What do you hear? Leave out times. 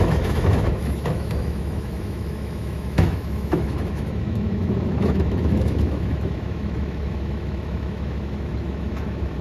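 Mack LEU garbage truck with a Heil Multitask side-loader body running at the curb, its diesel engine drone steady, with a few sharp clanks as a recycling cart is tipped into the hopper.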